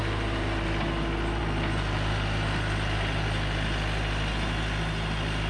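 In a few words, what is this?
track loader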